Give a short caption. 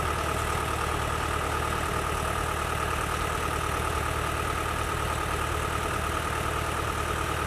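Steady machine hum with a thin, even whine over it, holding at one level.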